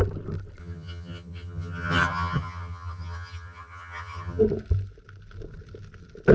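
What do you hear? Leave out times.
Muffled underwater noise heard through a waterproof camera housing: water rushing and gurgling around the housing in uneven swells.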